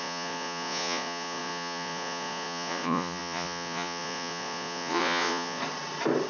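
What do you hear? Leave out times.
Steady machine hum with a few short knocks and clatters as tools are handled at a metal lathe.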